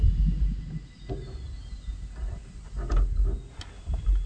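Scattered short knocks and clinks of a spanner working on rusted metal tractor parts, a few times over a few seconds, over a steady low rumble.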